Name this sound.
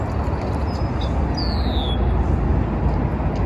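ambient noise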